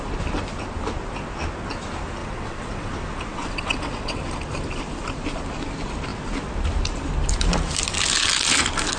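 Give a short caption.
Crisp crunching and crinkling of fresh lettuce leaves as they are handled and folded into a wrap. It comes in scattered short bursts and clicks.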